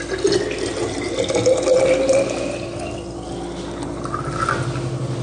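Boiled, filtered water poured in a steady stream into a stainless steel water bottle, the tone of the filling bottle rising in pitch.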